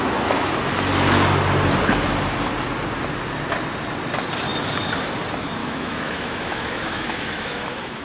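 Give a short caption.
Street traffic with motor vehicles driving past.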